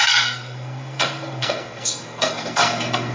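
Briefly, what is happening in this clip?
Metal tongs clinking and tapping against a glass baking dish and glass canning jars as chunks of cooked beef are lifted out and dropped into the jars: a string of sharp clinks, some with a short glassy ring.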